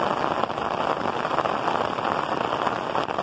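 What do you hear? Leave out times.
Rain falling steadily on clay-tiled roofs: a dense, even hiss.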